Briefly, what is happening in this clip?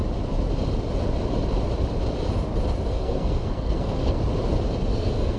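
A 2006 Suzuki DR650SE's single-cylinder engine running at a steady cruising speed, mixed with heavy wind on the microphone and road noise, all at an even, constant level.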